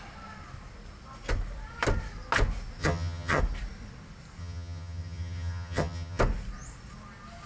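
Sharp metallic clicks of a wrench working the nut of a Ford EcoSport's stabilizer link while a hex key holds the link's stud: five clicks about half a second apart, then a pause and two more.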